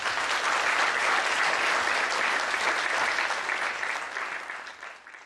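Audience applauding, starting at once and dying away near the end.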